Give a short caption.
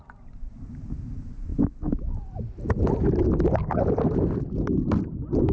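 Water heard underwater through a waterproof camera.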